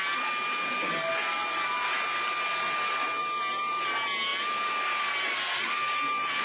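Dental straight handpiece running with a steady high whine, its bur grinding excess acrylic off a provisional crown, with scratchy grinding bursts. The whine sags briefly in pitch about five and a half seconds in as the bur is pressed into the acrylic.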